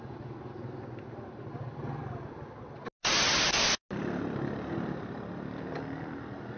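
Scooter engine and road noise, a steady low rumble while riding, cut a little over two and a half seconds in by a short, very loud burst of TV static from a colour-bar glitch transition.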